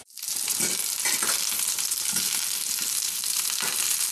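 Fish sticks sizzling and crackling as they fry in a stainless steel pan. Metal tongs click and scrape against the pan a few times as the sticks are turned.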